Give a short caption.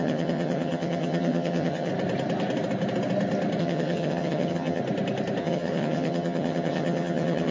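Boat engine running at a steady pace while under way, an even drone that holds throughout.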